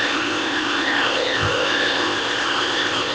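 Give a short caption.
BISSELL SpinWave spin mop running, its motor humming steadily as its two spinning pads scrub a hard floor.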